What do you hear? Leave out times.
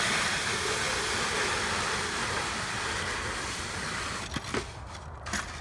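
Push snow shovel's blade scraping along bare lake ice as it drives a strip of snow ahead of it, a continuous hissing scrape.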